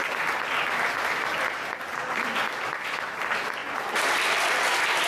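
Audience applauding. At first the claps come through as separate, distinct claps. About four seconds in they swell suddenly into denser, louder applause.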